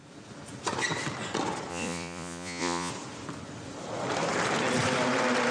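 Tennis ball struck by rackets three times in a short rally, sharp pops about a second apart with echo in an indoor arena, then the crowd's noise swells into cheering and applause from about three and a half seconds in.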